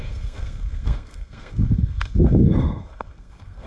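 Footsteps of a hiker walking over dry grass and stones, irregular scuffs and crunches with a louder stretch about two seconds in.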